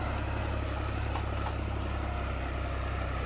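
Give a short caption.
Ghazi tractor's diesel engine running steadily under load while it pulls a mounted disk harrow through the soil.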